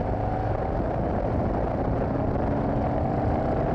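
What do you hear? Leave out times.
Onboard sound of a Le Gallen LLG82 Group C car's Alfa Romeo 1490 cc flat-four boxer engine accelerating hard. Its pitch climbs and falls back at each gear change, several times over, with a rush of wind and road noise in the open cockpit.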